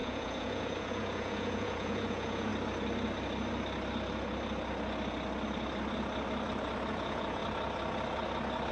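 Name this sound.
truck engine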